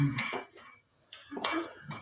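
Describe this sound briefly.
Spoon clinking and scraping against a plate several times at irregular intervals while a person eats, with chewing sounds between the strokes.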